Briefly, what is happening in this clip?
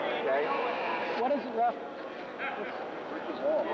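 Several people talking at once in a large gymnasium, the voices overlapping and indistinct.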